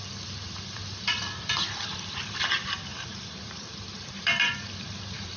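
Yam cubes deep-frying in hot oil in a wok, a steady sizzle, while a perforated steel skimmer scrapes and clinks against the pan a few times, with a sharp double clink about four and a half seconds in.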